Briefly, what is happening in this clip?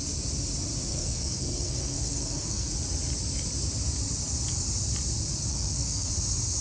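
Insects chirring in a steady, high, even drone over a low rumble, with faint scattered clicks of a cat crunching dry kibble.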